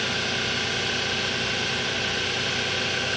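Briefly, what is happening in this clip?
An abrasive polishing wheel spinning on a lathe, with a steel rocker arm from a Honda TRX 350 cylinder head pressed against it: a steady machine hum under the hiss of metal rubbing on the wheel. The rubbing grows and eases a few times as the arm is worked against the wheel.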